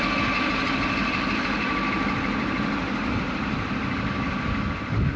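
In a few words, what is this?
bulldozer engine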